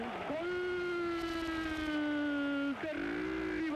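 Radio football commentator's drawn-out goal shout, "¡Gol!" stretched into long held notes. The note carried over from before ends just after the start; after a quick breath a new one is held for about two and a half seconds, drifting slightly down in pitch, then a shorter held note follows near the end.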